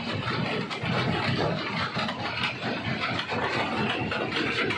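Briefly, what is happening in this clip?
Stone crusher running: a steady machine noise with rocks cracking and clattering through it.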